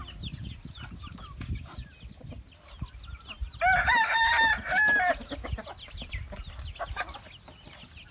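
Flock of chickens clucking and cheeping with many short, high calls, and a rooster crowing once about four seconds in, loud and lasting about a second and a half.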